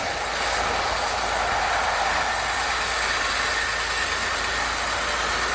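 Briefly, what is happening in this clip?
Several diesel tractor engines working together under load, running steadily as tractors drive over and push chopped maize on a silage heap while one raises a tipping trailer to unload.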